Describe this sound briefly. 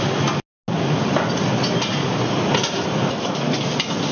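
Busy restaurant kitchen noise.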